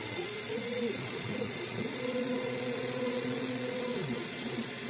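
Small CNC router milling a groove in a plastic sheet: the spindle running steadily with the hiss of the cut, over the humming of the drive motors, whose tones step up and down in pitch as the axes change speed and direction.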